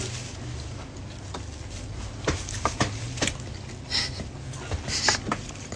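Someone chewing a mouthful of hot dog with the mouth closed: a few soft, wet mouth clicks in the middle and short hissy sounds near the end, over a quiet room hum.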